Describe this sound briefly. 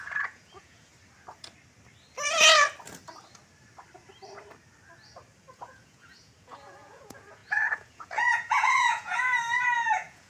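Chickens clucking softly.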